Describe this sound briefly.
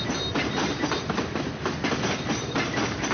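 Passing diesel-hauled passenger train.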